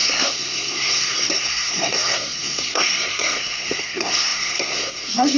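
Chicken pieces frying dry in masala, no water yet added, sizzling in a large metal kadhai while a flat metal spatula stirs them. The spatula scrapes and clinks against the pan now and then, with one sharper clank about halfway through.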